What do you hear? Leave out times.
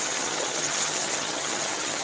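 Mountain river running steadily, an even rushing hiss of water.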